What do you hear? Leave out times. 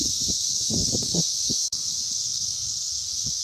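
Chorus of Brood V 17-year periodical cicadas (Magicicada) singing in the trees as a steady, high-pitched, unbroken drone.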